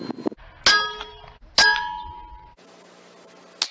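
Two sharp air rifle shots about a second apart, each followed by a short metallic ring, then a fainter sharp click near the end.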